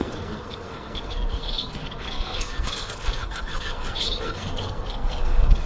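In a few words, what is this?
finch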